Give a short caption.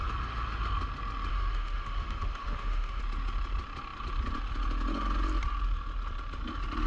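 Dirt bike engine on a trail ride, its pitch rising and falling as the throttle is opened and shut, dropping away briefly several times, under a steady low rumble. A single sharp knock comes late on.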